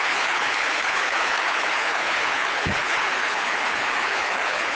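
A crowd applauding steadily, with one low thump about three seconds in.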